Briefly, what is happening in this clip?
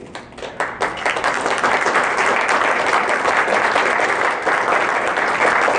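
Audience applauding.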